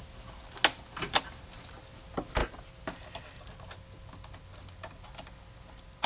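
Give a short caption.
Irregular light clicks and knocks of the rubber intake snorkel and plastic air-box parts being pushed and handled into place, over a faint steady hum.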